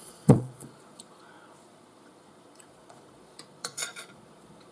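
A sharp knock about half a second in, then light clinks of cutlery on plates. About four seconds in, a canister of herb salt is shaken over food in a few quick, hissy rattles.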